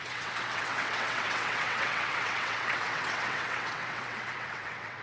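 Audience applauding. The applause builds quickly, holds, then dies away over the last couple of seconds.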